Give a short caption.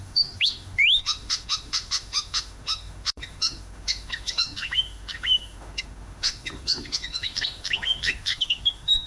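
Fantail songbird singing.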